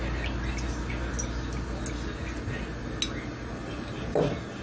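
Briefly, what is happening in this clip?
Cooking oil poured from a bottle into a nonstick frying pan, with scattered light ticks and drips over a steady low hum.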